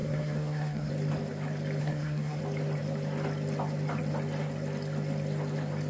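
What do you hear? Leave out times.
Candy EcoMix front-loading washing machine tumbling a wash load, its motor humming steadily over water sloshing in the drum.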